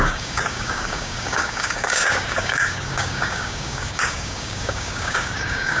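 Scattered light taps and clicks of rubber-stamping supplies being handled on a work table: clear acrylic stamp blocks and card set down and moved, with one sharper knock just after the start.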